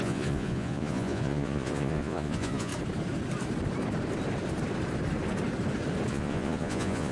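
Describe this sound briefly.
Miniature Flying Scotsman 4472 steam locomotive and its passenger cars running along the track, a steady rumble of wheels on rails.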